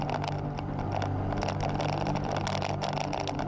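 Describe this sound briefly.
Wind rushing over a bike-mounted camera's microphone while riding a road bike at speed, with steady tyre hum on tarmac and frequent rattling clicks from the road surface.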